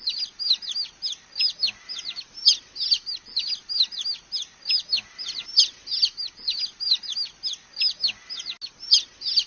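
Newly hatched chicks peeping: short, high chirps that slide downward in pitch, repeated about four times a second without a break.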